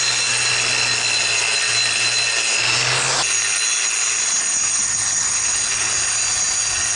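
Angle grinder with an abrasive disc grinding down concrete on top of a foundation wall: a loud, steady high whine over a grinding hiss, taking off the high spots and little lips left from floating the concrete. About three seconds in, the sound shifts briefly as the disc moves along the wall.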